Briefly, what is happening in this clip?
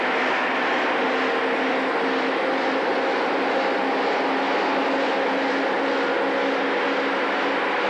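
Diesel vehicle engine running steadily under load on a roller dynamometer, held in direct gear for a fuel-consumption test.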